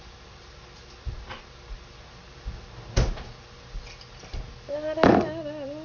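Kitchen cabinets being opened and shut: a few sharp knocks, the loudest about five seconds in. A wavering, voice-like sound starts just before that last knock.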